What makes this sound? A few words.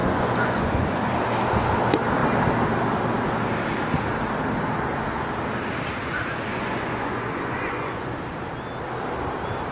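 traffic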